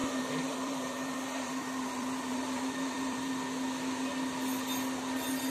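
DTF printer's vacuum bed suction fan running with a steady hum and hiss, drawing the film down flat onto the platen so it cannot curl up and hit the print head.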